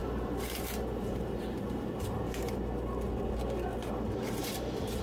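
Plastic cling film rustling and crinkling as hands fold it around a portion of soft cooked rice, with a few sharper crackles about a second in, midway and near the end. A steady low hum runs underneath.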